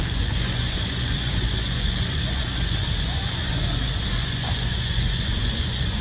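Steady high-pitched insect drone, with short faint chirps repeating about every second over a low background rumble.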